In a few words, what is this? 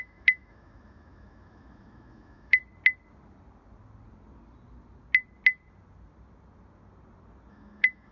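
clinks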